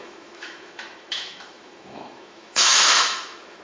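Single shot from a Hatsan AT-P1 5.5 mm PCP air pistol: a sharp report a little under three seconds in that dies away over most of a second, after a few light handling clicks.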